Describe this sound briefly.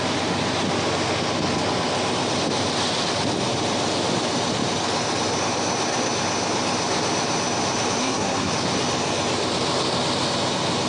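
Dive boat under way: a steady rush of wind and water, with the boat's engine running.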